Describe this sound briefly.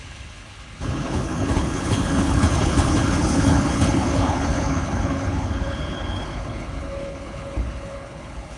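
MaK G 1206 diesel-hydraulic shunting locomotive moving a train of tank wagons.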